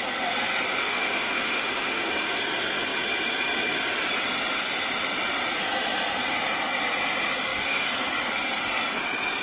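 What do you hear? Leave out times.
Cigarette-lighter-powered Piranha handheld car vacuum running steadily, a rushing-air noise with a faint high whine, as its nozzle sweeps the car's floor carpet.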